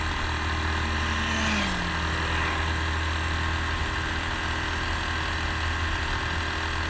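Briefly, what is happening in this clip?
Honda Super Cub C125's single-cylinder four-stroke engine running steadily at cruising speed, heard from the rider's seat.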